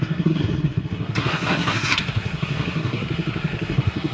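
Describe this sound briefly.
Several motorcycle and small-vehicle engines running steadily in a queue of traffic.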